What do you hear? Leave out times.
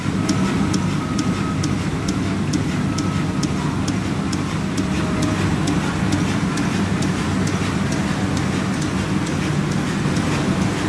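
KBA Rapida 105 sheetfed offset printing press running in production, feeding sheets: a steady mechanical din with a fast, even ticking over a constant hum.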